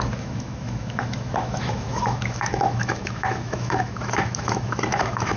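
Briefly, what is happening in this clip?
Pit bull gnawing a lamb bone: irregular crunching and clicking of teeth on bone.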